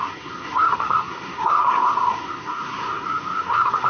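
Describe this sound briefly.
Zebra dove cooing over and over.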